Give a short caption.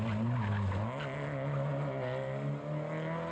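Rally car engines revving hard, their pitch climbing and falling again and again through gear changes and braking as several cars in turn drive the stage at speed. Tyres squeal and skid in the corners.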